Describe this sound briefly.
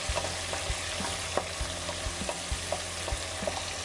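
Freshly added chopped onions sizzling in hot oil with cashews, tomatoes and green chillies, stirred with a spatula that clicks and scrapes against the pan.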